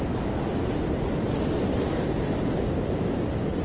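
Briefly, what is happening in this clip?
Ocean surf breaking and washing up a sand-and-pebble beach.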